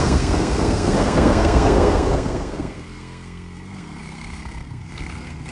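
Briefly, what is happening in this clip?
ATV engine running while riding, buried in heavy wind rumble on the microphone.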